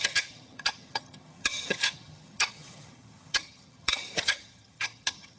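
Ratchet and socket clicking and clinking as a crankshaft main-cap bolt is worked loose, in a dozen or so irregular sharp metal clicks. The bolt gives no clean snap as it breaks loose, which the mechanic takes as a sign it may be stretched from the block overheating.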